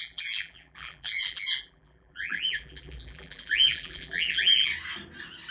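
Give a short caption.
Pet parrots squawking.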